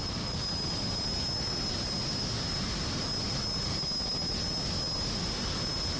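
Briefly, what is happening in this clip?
Jet car's jet engine running, heard from inside the cabin: a loud, steady high whine over a low rumble.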